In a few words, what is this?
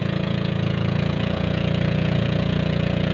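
boat engine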